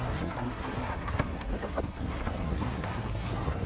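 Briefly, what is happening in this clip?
Wind buffeting the microphone over water splashing and rushing along the hull of an RS600 sailing dinghy under way, a steady, loud noise.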